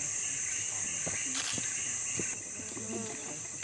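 Steady high-pitched drone of a rainforest insect chorus, easing slightly a little past halfway, with faint distant voices underneath and a single sharp click near the middle.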